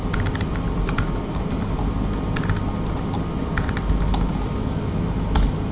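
Typing on a computer keyboard: a few short runs of key presses, ending in a louder click, over a low steady hum.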